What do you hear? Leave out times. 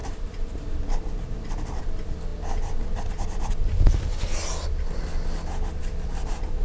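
Graphite pencil scratching across sketch paper in rapid back-and-forth shading strokes.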